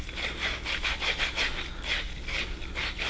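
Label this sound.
sanding cloth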